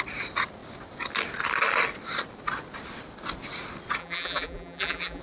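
Tailoring scissors snipping along a marked line, cutting out a blouse front piece: a faint string of short, irregular snips, the loudest and longest about one and a half seconds in.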